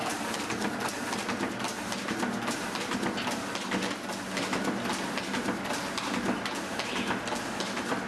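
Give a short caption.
EP 21F desktop paper folding machine running, its rollers drawing sheets in and folding them in a steady, rapid clatter.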